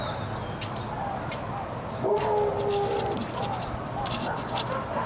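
Outdoor background of short bird chirps repeating every fraction of a second. About two seconds in comes one loud, pitched animal call held for about a second.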